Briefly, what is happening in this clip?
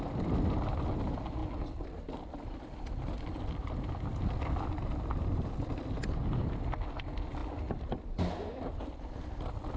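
Mountain bike rolling fast down a dirt and gravel trail: steady tyre roar and rattling over the rough surface, mixed with wind rushing over the action camera's microphone, with a few sharp knocks from bumps.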